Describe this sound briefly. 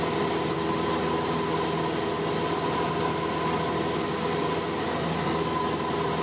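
Cessna 172 Skyhawk's engine and propeller in steady level flight, heard from inside the cabin: a loud, even drone with rushing air noise.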